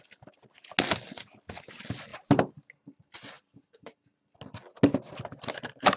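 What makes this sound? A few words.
plastic wrap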